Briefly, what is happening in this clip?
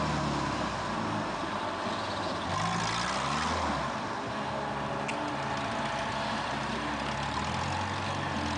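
Off-road trial jeep's engine running low.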